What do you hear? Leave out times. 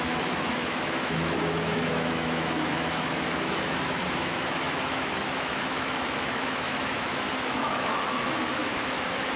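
Steady hiss with faint low humming tones.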